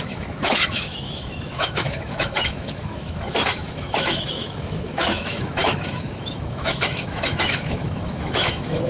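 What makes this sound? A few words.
train wheels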